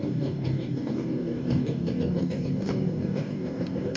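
Steady low mechanical drone, like a motor running, with two faint clicks about two and a half and three and a half seconds in.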